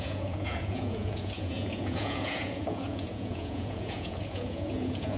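Spatula scraping and clicking against a frying pan of fried eggs on a gas stove, in irregular short clatters over a steady low hum.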